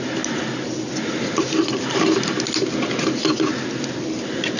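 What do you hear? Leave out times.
Hard plastic parts of a Transformers Prime Beast Hunters Megatron action figure clicking, tapping and scraping as it is twisted and folded by hand, in many irregular light clicks.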